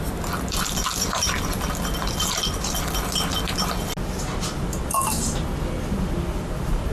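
Wire whisk working a soft butter mixture in a ceramic bowl: quiet squishy strokes with light clinks of the wires against the bowl. A single sharper clink comes a little past halfway.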